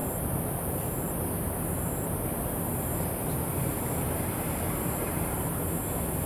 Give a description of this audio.
under the railroad tracks, Next to a pig farm, Traffic Sound, Train traveling through, Zoom H2n MS +XY